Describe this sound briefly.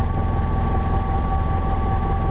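Helicopter in cruise flight heard inside the cockpit: its engine and rotor run steadily, a constant whine over a low rumble.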